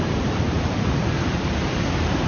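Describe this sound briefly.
Loud, steady rushing of water, with a few brief low thumps.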